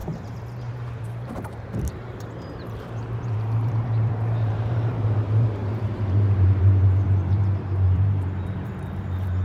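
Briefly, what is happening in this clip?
Road traffic crossing a concrete highway bridge overhead.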